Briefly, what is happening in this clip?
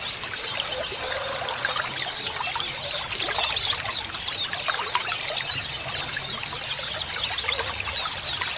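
Many white-eyes (pleci) chirping and twittering together in a dense, continuous stream of short high calls, over the sound of trickling water.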